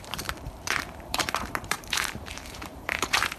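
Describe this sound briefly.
Footsteps crunching through crusty frozen snow and slush on a paved sidewalk.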